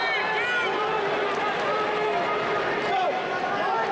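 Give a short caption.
A large arena crowd of many voices shouting and cheering at once around a wrestling match. A few short, steady whistle blasts sound over it at intervals.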